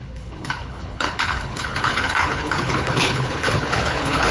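Drift trike rolling across a smooth floor: a rattling scrape from its wide rear wheels and frame with small clicks, growing louder from about a second in.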